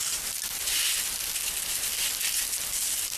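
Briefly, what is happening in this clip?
Dry sand-cement lumps crushed and crumbling in bare hands, grit and powder pouring onto a gritty floor: an irregular, unbroken run of crisp crunches, crackles and sandy trickling.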